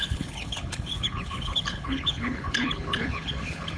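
Young chicks and ducklings peeping over and over in short high notes, with a hen's low clucks about two to three seconds in.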